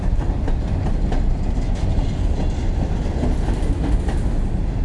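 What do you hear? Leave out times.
Freight train of covered hopper cars rolling past at close range: a steady, loud rumble of steel wheels on rail with clickety-clack over the rail joints.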